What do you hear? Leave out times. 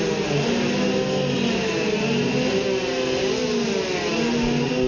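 Several go-kart engines idling together at slightly different pitches.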